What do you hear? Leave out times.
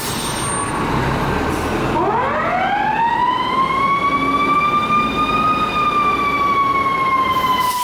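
Fire apparatus sirens and air horns on the way out of the station. A siren winds up from a low growl to a high steady wail and holds.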